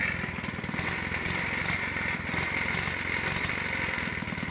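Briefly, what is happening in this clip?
Villiers Mk 10 single-cylinder two-stroke stationary engine running steadily at a fast even firing beat.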